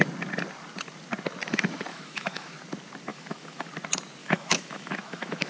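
Rain falling on open water: a steady patter with irregular sharp ticks of single drops landing close by.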